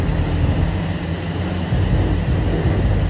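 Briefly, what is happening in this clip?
High-pressure car wash wand spraying water onto a car: a steady hiss over a heavy low rumble, unbroken throughout.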